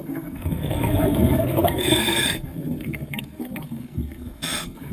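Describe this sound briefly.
Scuba diver's breathing heard underwater through the camera housing.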